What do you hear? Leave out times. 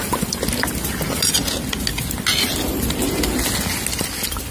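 A metal utensil stirring crayfish in a large aluminium pot of water, with a few scattered sharp clinks against the pot.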